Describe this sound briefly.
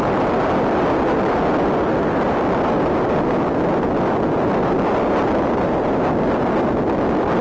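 Loud, steady rushing of wind on the microphone of a glasses-mounted camera while riding a bicycle.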